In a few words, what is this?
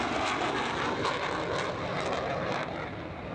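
jet aircraft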